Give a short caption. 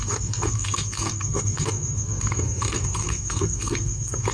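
Clear slime with makeup mixed in, being kneaded and pressed flat by hand: faint, irregular sticky clicks and crackles.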